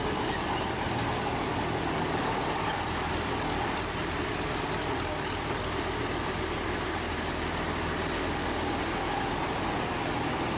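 Diesel engine of a customised tracked rice combine harvester running steadily.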